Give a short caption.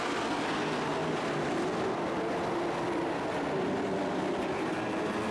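Several race trucks' engines running at speed around a dirt oval, a loud steady drone of many engines together.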